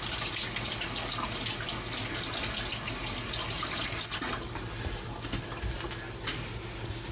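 Kitchen tap running faintly while hands are washed under it, water splashing in the sink. The splashing stops a little over halfway through.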